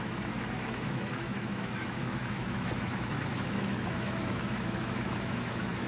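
Oil sizzling steadily in a pot of frying chicken, over a steady low hum.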